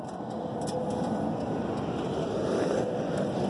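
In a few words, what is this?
vehicle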